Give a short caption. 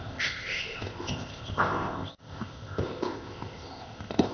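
Tennis ball bouncing on an indoor hard court, with scattered ball impacts and footsteps on the court.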